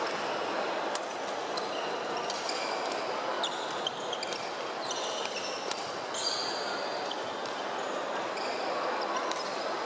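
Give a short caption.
Busy sports-hall din from several badminton courts.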